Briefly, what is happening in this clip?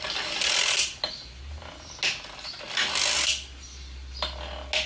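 Circular sock machine cranked in short strokes.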